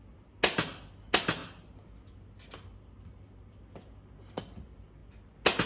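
Pneumatic upholstery staple gun firing several sharp shots at irregular intervals, some in quick pairs, the loudest about half a second in and near the end.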